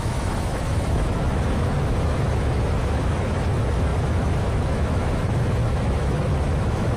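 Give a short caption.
Aircraft engine noise and rushing wind in the cabin of a jump plane flying with its side door open. The sound is loud and steady throughout.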